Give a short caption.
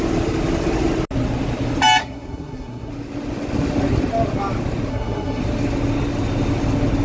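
Coach bus cruising at highway speed, heard from the driver's cab: a steady engine drone with road noise.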